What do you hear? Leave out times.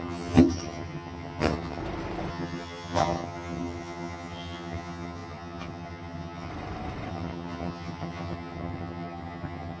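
Short clinks and knocks of a glass soda bottle being handled, over a steady background hum of passing street traffic.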